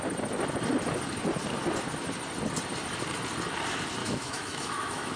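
A pack of flat-track motorcycle engines running together on the start line, a steady mixed drone with small uneven swells in level.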